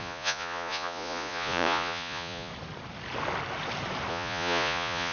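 Small waves lapping on the beach, swelling and easing twice, with a few light clicks between about half a second and half a second in.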